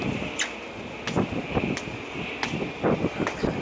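Wind buffeting the microphone on an open ship's deck: irregular low rumbling gusts with a few short sharp clicks. Underneath runs a faint steady high whine.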